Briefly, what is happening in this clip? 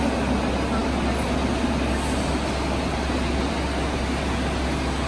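Bucharest Metro train giving a steady low rumble and hum at the platform, even in level throughout.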